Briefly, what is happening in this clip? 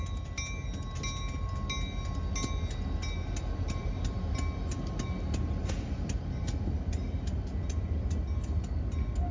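Freight train led by EMD SD40-2F diesel locomotives approaching and passing close by, the engine rumble and wheel noise growing steadily louder.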